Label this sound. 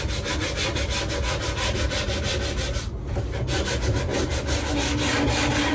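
sanding block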